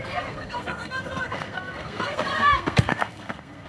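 Voices of players and spectators shouting and calling at a football match, loudest a little past two seconds in, with a single sharp thump about three seconds in.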